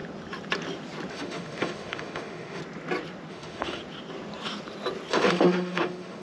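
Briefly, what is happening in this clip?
Scattered hard clicks and knocks from a Wisconsin V4 engine's distributor cap and its spark plug wires being handled.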